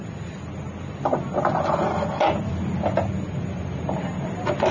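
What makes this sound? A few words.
metal turntable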